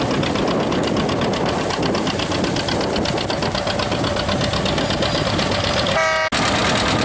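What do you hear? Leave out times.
Antique farm tractor engines running steadily under load while pulling plows through cornstalk stubble.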